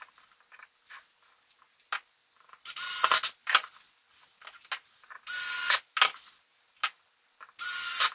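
Cordless screw gun with a Phillips bit driving screws into a wooden hive box frame, in three short whining bursts of under a second each. Light clicks and knocks of the wooden parts being handled come between them.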